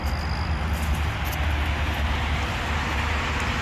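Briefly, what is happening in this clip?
Electric floor fan running.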